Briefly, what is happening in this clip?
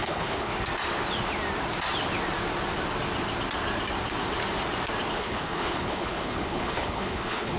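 Honeybees buzzing around an open hive, with scattered sharp clicks and taps from a wooden hive frame being handled.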